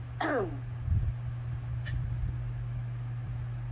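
A person clears their throat once, a short falling voiced sound about half a second in, over a steady low hum.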